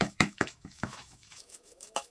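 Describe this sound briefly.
Metal spoon knocking and scraping against a metal mixing bowl while stirring a thick ricotta and minced-meat filling.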